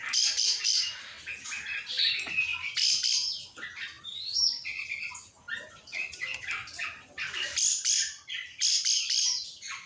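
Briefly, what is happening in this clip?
Ciblek sawah (a prinia) calling.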